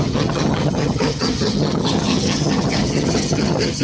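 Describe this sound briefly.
BR Standard Class 4MT 4-6-0 steam locomotive 75078 passing under power, its two-cylinder exhaust beating in a fast, even rhythm over a steady hiss of steam.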